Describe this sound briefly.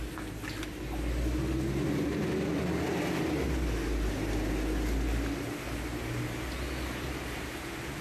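Road traffic going by: vehicles swell up and fade away several times.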